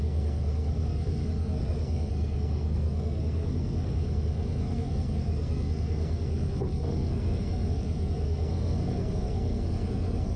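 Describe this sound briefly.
A 1972 Winnebago Brave motorhome's engine running with a steady low rumble, heard from inside the cab.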